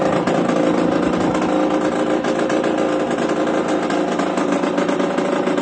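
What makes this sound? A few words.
motorcycle engine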